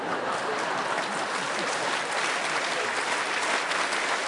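Audience applause breaking out all at once and holding as a dense, steady clapping in response to a joke from the stage.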